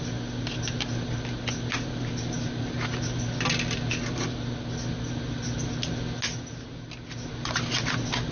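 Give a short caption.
Small plastic clicks and snaps from a Samsung Galaxy J1 mini's battery and back cover being handled and pressed into place.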